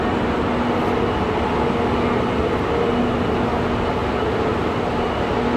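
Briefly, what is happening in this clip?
Train running: a steady rumble with a humming tone that comes and goes.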